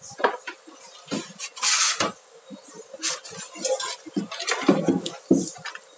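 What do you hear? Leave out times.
Kitchenware handled on a tabletop: scattered light knocks and clinks of aluminium baking tins being moved and set down.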